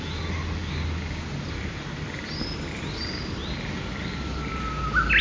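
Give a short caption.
Japanese bush warbler singing.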